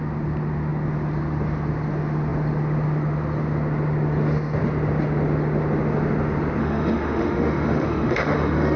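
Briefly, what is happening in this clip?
A train running through the station, a steady low mechanical hum with one fixed tone.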